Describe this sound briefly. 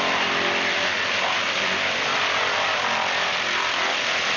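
Conehead trailer-mounted wood chipper running hard and chewing through logs fed in by a grapple loader. The engine note shifts in pitch as the logs are taken in, over a steady din of chipping.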